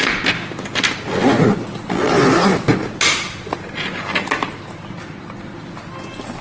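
A clock-shaped handbag being handled and unzipped: a zipper scraping open along its rim, with sharp clicks and knocks from its metal fittings and case.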